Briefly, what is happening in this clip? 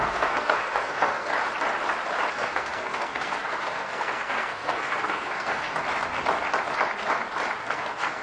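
Audience applauding.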